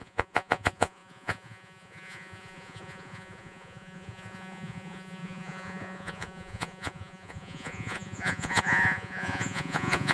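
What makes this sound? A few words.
rooster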